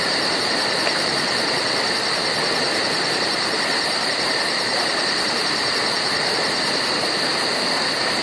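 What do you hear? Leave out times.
Insect chorus: a steady high-pitched drone of several pitches, with a fast, even pulsing in the highest layer.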